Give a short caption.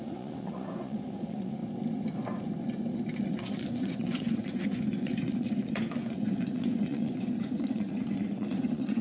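Electric kettle heating water.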